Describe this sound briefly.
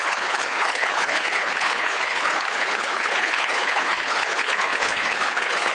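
A large audience applauding, a steady, dense clapping that does not let up.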